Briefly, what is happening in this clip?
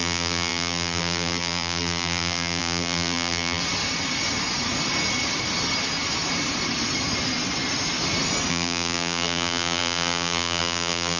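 F/A-18 Super Hornet jet engines on a carrier flight deck.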